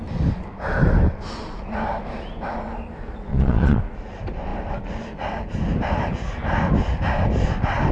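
A cyclist's heavy breathing close to the microphone, settling about halfway through into quick, regular panting of about two breaths a second, over a low wind rumble from riding.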